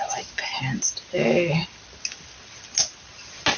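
A few faint, half-whispered words, then two sharp clicks about three seconds in, the second a little under a second after the first.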